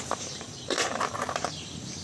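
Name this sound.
knocking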